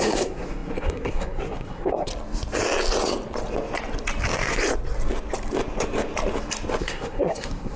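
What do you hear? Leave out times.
Bites and chewing of a sauce-glazed ring sausage.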